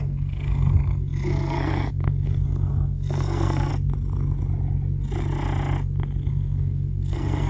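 Domestic cat purring steadily, held close to the microphone, with a breathy swell in the purr about every two seconds.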